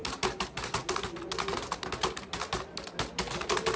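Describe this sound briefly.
Fast typing on a computer keyboard: a dense, uneven run of key clicks.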